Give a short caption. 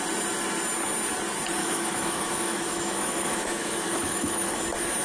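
Supra vacuum cleaner running steadily with its floor brush on grass, a constant motor whine over rushing air, with a few sharp clicks.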